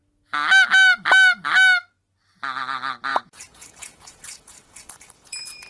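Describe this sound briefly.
Greylag goose honking.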